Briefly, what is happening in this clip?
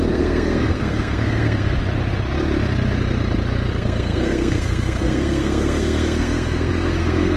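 Dirt bike engine running as the bike is ridden along a trail.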